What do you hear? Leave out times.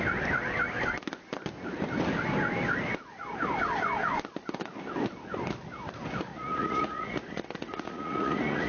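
Aerial fireworks display: shells bursting in rapid, repeated bangs.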